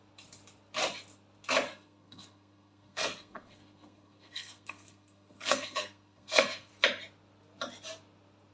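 Kitchen knife slicing green onions on a wooden cutting board: crisp, irregular cuts, roughly two a second, each a short sharp stroke.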